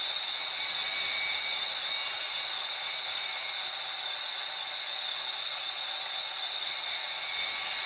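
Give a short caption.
Sawmill band saw cutting through a log: a loud, steady, high-pitched hiss of the blade in the wood.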